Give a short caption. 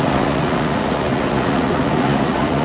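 A large cruise ship passing close, its engines and ventilation fans giving a steady low hum under a rushing noise.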